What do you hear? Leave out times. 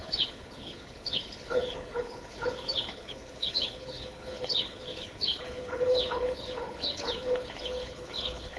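Birds chirping in quick, short high notes.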